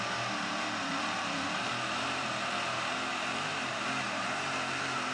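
Supercharged gas pulling tractor's engine running hard at high revs, the pitch rising and falling a little as it pulls the sled.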